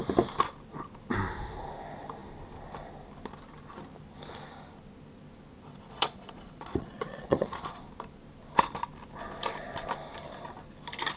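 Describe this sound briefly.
A fishing lure's stiff plastic blister pack, sealed with tape, being cut and pried open with a folding knife and handled: irregular crackles, clicks and scrapes of plastic, in small clusters.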